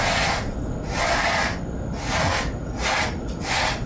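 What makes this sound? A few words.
dog brushing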